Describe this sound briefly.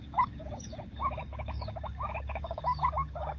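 White-breasted waterhen calling.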